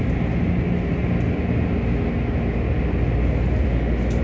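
Belanger tunnel car wash equipment running: motors and spinning cloth wash brushes and curtains make a steady low drone with a few faint clicks, heard through the lobby's viewing-window glass.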